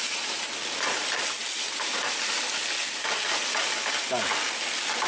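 Rice sizzling as it fries in a small pan, stirred and scraped with a Japanese cypress wooden spatula: a steady hiss broken by repeated scraping strokes, with a short falling squeak about four and a half seconds in.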